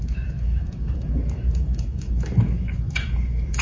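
Small plastic crackling and clicking as fingers pick the wrapper and seal off the cap of a plastic candy spray bottle, with a few sharper clicks in the last second and a half.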